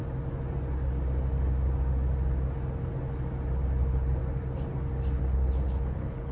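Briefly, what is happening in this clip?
A trawler's single John Deere diesel running at low speed as a steady low rumble, with a bow thruster whining over it.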